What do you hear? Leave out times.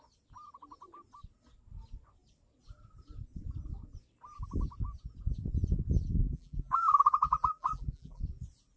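Zebra dove (perkutut) singing.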